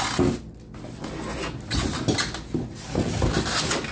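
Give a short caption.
Packaging being handled: a polystyrene foam insert lifted out of a cardboard box, with rustling and scraping.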